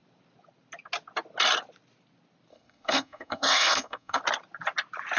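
Cardstock being handled and trimmed for a card: scattered small clicks and short paper swishes, with a sharp knock about three seconds in.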